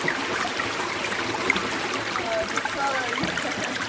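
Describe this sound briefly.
Steady rush of a mountain stream flowing over rocks.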